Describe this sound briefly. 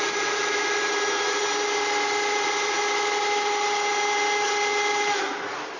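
Acore VTP vacuum transformer oil purifier running, its vacuum pump and oil pump giving a steady whine with several tones over a hiss.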